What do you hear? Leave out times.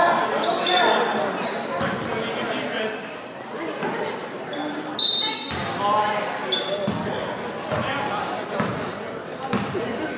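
Basketball game in a large echoing gym: the ball bouncing on the hardwood court, with short high sneaker squeaks and players and spectators talking and shouting throughout.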